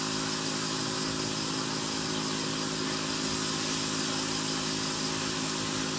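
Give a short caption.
A small motor humming steadily: several held tones with a constant hiss over them, unchanging throughout.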